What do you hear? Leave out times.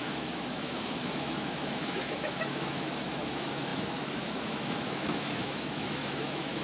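Motor boat under way: a steady engine hum under the rushing of its churning wake, with wind on the microphone.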